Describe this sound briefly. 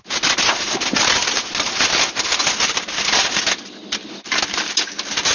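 Hand-operated staple gun firing staples into wooden rafters.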